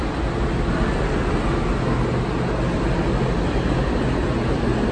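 Steady machinery hum and noise from workshop equipment, with a constant low electrical hum underneath.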